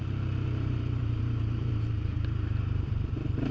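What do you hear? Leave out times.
Yamaha Raptor 700R quad's single-cylinder four-stroke engine running under way through its repaired exhaust. The engine note rises and falls as the throttle opens and closes, easing off briefly a few times.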